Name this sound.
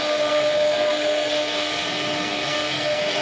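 CNC router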